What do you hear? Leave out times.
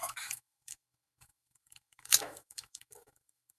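Handling noise from a plastic action figure and its small weapon accessories.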